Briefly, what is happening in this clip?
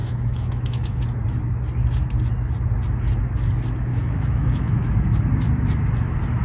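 Soil being scratched and picked loose from a small cedar seedling's root ball with a thin pointed tool.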